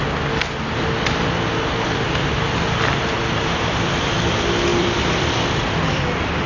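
Kriegsmesser training blades striking each other in a handful of sharp clicks and clacks, the loudest about half a second in, over a steady bed of distant traffic noise.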